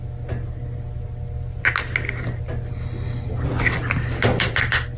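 Plastic paint cups and a stir stick clicking and clattering as they are handled and set down on the work table. There are a few clicks about two seconds in, then a quicker run of sharper clicks a couple of seconds later.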